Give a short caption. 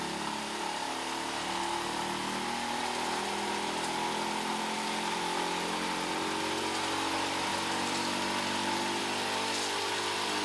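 Predator Ghost 212cc single-cylinder four-stroke engine running on a dyno through a pull.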